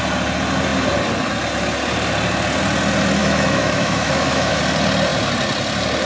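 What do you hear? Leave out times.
Sonalika DI-50 RX tractor's diesel engine running steadily as the tractor works through a flooded paddy field with a rear implement.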